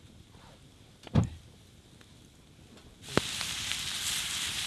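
A single dull, low thump about one and a half seconds in. From about three seconds in, onions and mushrooms sizzle steadily on a round grill grate over an open wood fire, with sharp crackles from the burning wood.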